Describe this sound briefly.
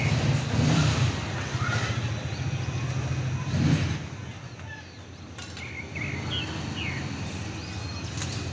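Outdoor ambience.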